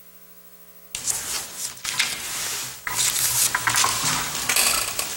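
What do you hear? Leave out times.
Sheets of paper rustling and being shuffled, with small knocks and clicks on a table close to the microphones.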